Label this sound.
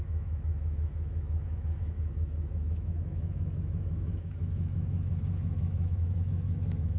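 truck engine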